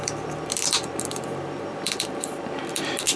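Small plastic model-kit parts clicking as they are handled and pressed together, a few sharp clicks in small clusters about one, two and three seconds in.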